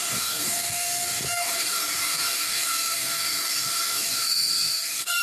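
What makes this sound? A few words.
router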